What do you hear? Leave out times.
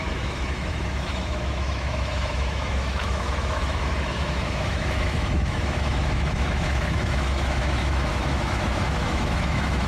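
Diesel freight locomotive approaching and passing.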